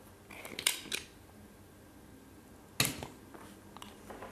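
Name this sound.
desoldering pump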